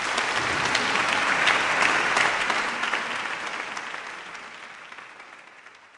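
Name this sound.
audience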